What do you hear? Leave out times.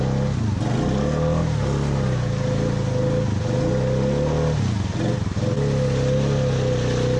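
A Honda ATV's single-cylinder engine is worked hard through deep mud and water, its revs rising and falling over and over, with a steady whine over the engine note.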